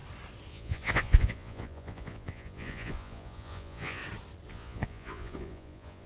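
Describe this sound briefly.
A cloth rag wiping grout cleaner off ceramic tile grout lines, in soft rubbing strokes.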